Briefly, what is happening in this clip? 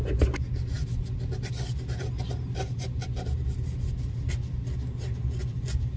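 Cotton pad held in tweezers scrubbing stain remover over the rubber sole and leather of a white Gucci Ace sneaker: a dry, scratchy rubbing made of many quick strokes. A steady low hum lies underneath.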